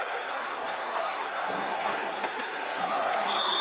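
Indoor futsal arena ambience: a steady crowd hum from the stands with a few faint knocks of the ball and players on the court. A thin steady high tone comes in near the end.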